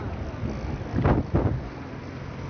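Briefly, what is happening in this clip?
Riding noise from a bicycle in motion: wind rushing over the microphone and the bicycle rattling over the road surface.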